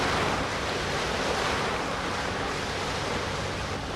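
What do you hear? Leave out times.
Choppy sea water and wind on the microphone, a steady rushing noise.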